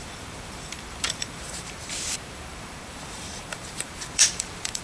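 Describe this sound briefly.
Sharp, scattered clicks, a dozen or so with five loud ones, from an adjustable tarp pole being handled and set to height.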